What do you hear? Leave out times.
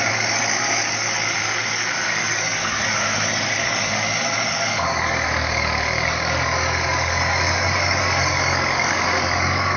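Kubota M5000 tractor's diesel engine running steadily and loud while it works, pushing dirt with its front blade.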